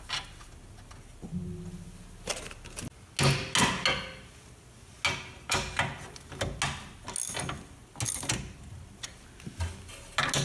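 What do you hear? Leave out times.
A wooden block knocked and shifted on the iron tool rest frame of a sandstone grinder: scattered knocks and rubbing.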